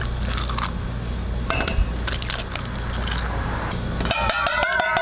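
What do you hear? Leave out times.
Eggs knocked and cracked on the rim of a stainless steel bowl, a few sharp taps in small groups.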